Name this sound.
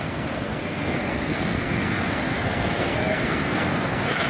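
waves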